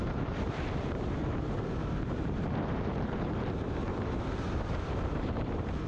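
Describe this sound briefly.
850 cc two-stroke mountain snowmobile running steadily under load, mixed with heavy wind buffeting on the microphone.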